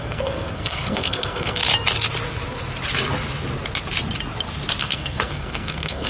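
Knife scraping the seeds out of halved green gourds, a run of irregular short scrapes and clicks.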